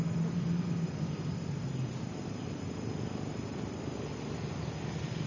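Steady low engine hum, strongest in the first second and then easing off a little, with a thin steady high-pitched tone above it.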